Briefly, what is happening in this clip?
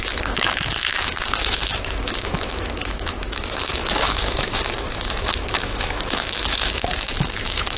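Crinkly wrapper of a Hanuta hazelnut wafer being handled and torn open by hand.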